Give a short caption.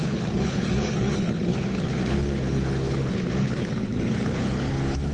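Small engine of an Arctic Cat Kitty Cat children's snowmobile running steadily, its pitch shifting a couple of times as the throttle changes.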